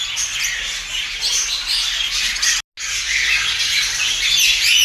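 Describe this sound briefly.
Caged cockatiels chirping and squawking, many calls overlapping without pause.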